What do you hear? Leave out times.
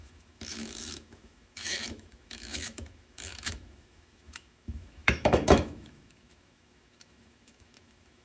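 Hands working on a snowmobile carburetor's small metal parts during teardown.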